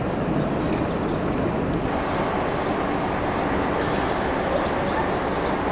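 Steady rushing noise of trains moving through a railway station, with a couple of faint higher scrapes about a second in and again around four seconds.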